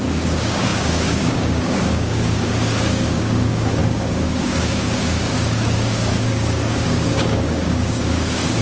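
Motorboat running at speed over rough sea: a steady engine drone under rushing wake water, with wind buffeting the microphone.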